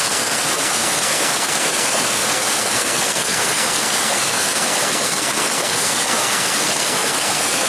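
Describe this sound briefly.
Small spout of stream water falling over a bank and splashing onto stones in a shallow pool: a steady, even rush and splash of water that does not change.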